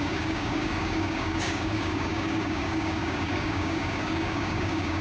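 Steady drone of a ship's engine and machinery heard inside the vessel's mess room, a constant low hum. A brief sharp sound cuts in about one and a half seconds in.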